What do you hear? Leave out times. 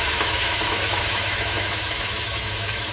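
Fish frying in hot oil in a deep pot on a propane camp stove.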